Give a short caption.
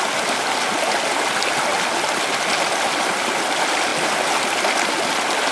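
Rushing stream water.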